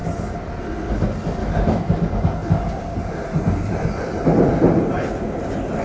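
Shinkansen train heard from inside the passenger car while running: a steady low rumble with irregular knocks from the wheels and track.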